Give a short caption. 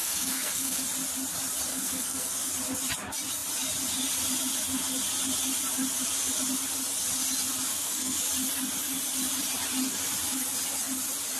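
Gravity-feed paint spray gun hissing steadily as compressed air atomises paint onto a car's rear quarter panel, with a steady low hum underneath.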